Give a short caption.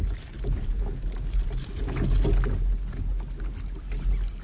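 Wind rumbling on the microphone in gusts, over water slapping against a plastic fishing kayak's hull, with a few light knocks.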